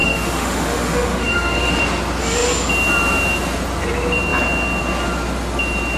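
Forklift reversing alarm beeping: a steady high tone in beeps of about half a second to a second, unevenly spaced, as the forklift backs up. A low steady hum runs underneath.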